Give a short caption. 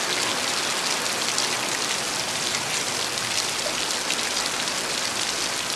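Steady heavy rain, an even hiss of rainfall.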